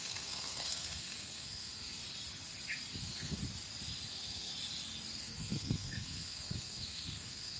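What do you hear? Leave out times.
Baby monkey sucking and chewing on a piece of peeled fruit: small wet smacking and slurping clicks over a steady high hiss.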